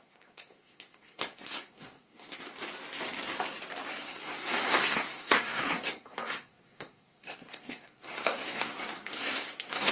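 Clear plastic wrapping crinkling and crackling as it is pulled off kayak paddles, in bursts with short pauses, and a few sharp knocks as the paddle pieces are handled.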